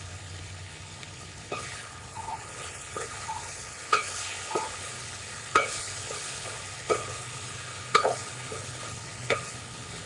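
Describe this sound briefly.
Marinated meat pieces frying in hot oil in an aluminium pot over a wood fire.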